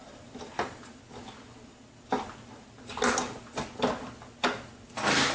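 Irregular knocks and clicks as a case fan and its screws are handled and fitted against the vented top panel of a PC case. The loudest knocks come about three and five seconds in.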